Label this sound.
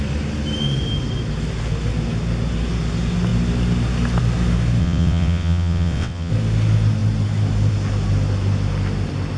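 vehicle engine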